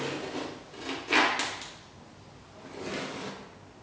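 A knife scraping across a painted canvas propped on a wooden easel, in three rasping strokes. The second stroke, about one and a half seconds in, is the loudest.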